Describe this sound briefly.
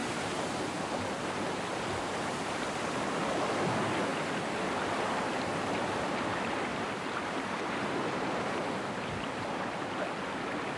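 Big-volume river rapids: heavy whitewater rushing steadily, a dense continuous rush with no breaks.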